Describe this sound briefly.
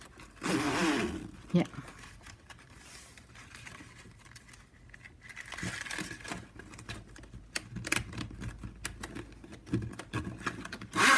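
Stiff 9 mm plastic strapping band being tucked and pulled through a tight woven ketupat by hand: scattered sharp clicks and rubbing of the plastic strips, with a few louder handling noises.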